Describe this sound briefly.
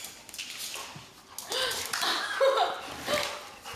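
A large dog scrambling about on a tile floor during play, its claws and paws making scattered clicks and knocks.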